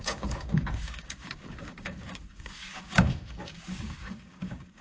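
An interior trim panel being worked into place against the car body: rustling and scraping with scattered light knocks, and one sharper knock about three seconds in.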